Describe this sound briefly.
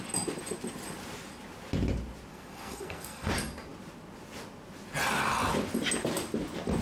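Whippet puppy yapping in play, in irregular outbursts.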